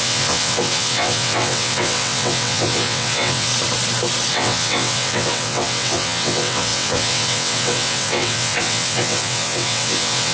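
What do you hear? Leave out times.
Chopped onions and garlic frying in hot oil in a metal pan.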